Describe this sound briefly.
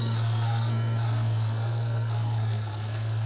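Heavy diesel truck engine running loud and steady.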